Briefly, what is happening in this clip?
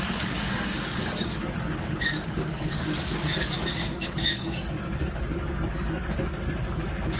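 Small diesel shunting locomotive running steadily as it hauls a short train slowly past.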